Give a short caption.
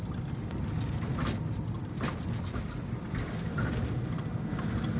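Engine and road noise of a moving vehicle heard from inside, a steady loud rumble that swells and eases.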